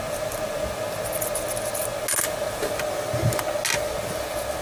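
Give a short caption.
A few sharp clicks and taps of small hard pieces on a workbench top: wood core and debris being cleared from a miniature tube drill.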